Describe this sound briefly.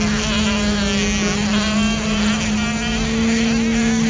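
Horse fly caught in a spider's web, buzzing its wings in a steady low drone that wavers slightly in pitch as it struggles against the attacking spider.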